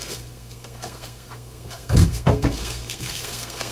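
Plastic wrapping rustling and cardboard packing inserts shifting as a boxed record player is unpacked by hand. About two seconds in there is a sharp knock of handling followed by a short vocal sound from a person.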